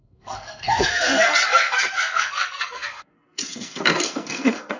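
People laughing hard in rhythmic bursts, which cut off abruptly about three seconds in; after a short pause more laughter follows.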